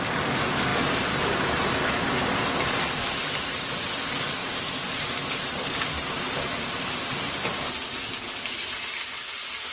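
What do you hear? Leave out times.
Chili paste sizzling and frying in hot oil in a wok while it is stirred with a wooden spatula.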